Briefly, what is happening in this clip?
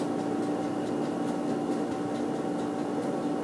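Kitchen room tone: a steady appliance hum with faint, irregular ticking.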